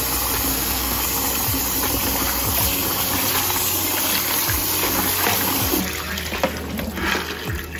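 Kitchen tap running hard into a steel pot full of water in a sink, a steady gush. In the last couple of seconds the flow gets uneven, with splashing and small knocks as hands swish the crabs around in the pot.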